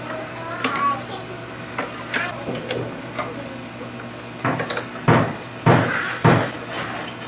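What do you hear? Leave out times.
Clicks and clatter of a plastic generator frame panel being handled and fitted against the metal alternator housing.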